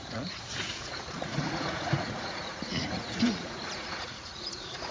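African elephant bulls sloshing and splashing through a waterhole as they wade and push against each other, with irregular splashes throughout. A steadier rushing noise comes in near the end.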